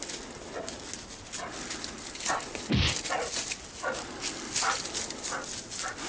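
A Kai hunting dog gives one sharp bark about three seconds in, over small scuffs and rustles of movement through dry leaf litter.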